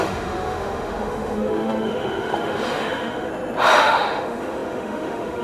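A woman's deep sigh about three and a half seconds in, over a low steady background hum with a faint high whine.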